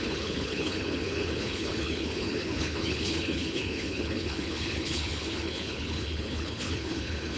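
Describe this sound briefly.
Freight train cars, tank cars and covered hoppers, rolling steadily past: a continuous rumble of steel wheels on rail, with scattered clicks as the wheels cross rail joints.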